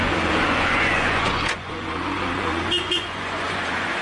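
Street traffic noise with a steady low engine hum, a sharp click, then two short quick vehicle-horn toots about three seconds in.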